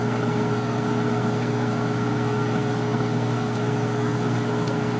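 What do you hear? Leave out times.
Steady low hum of a small electric motor running evenly, with a few faint ticks.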